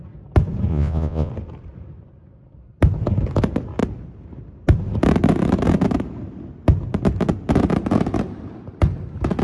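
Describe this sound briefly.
Daytime fireworks display: aerial shells bursting in sharp bangs with crackling between them.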